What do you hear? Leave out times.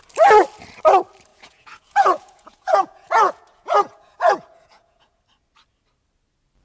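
Dog barking treed, standing up against the trunk of a tree.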